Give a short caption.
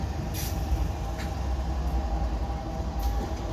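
Freight train passing close by.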